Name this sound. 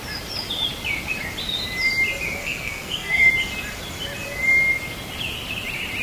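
goose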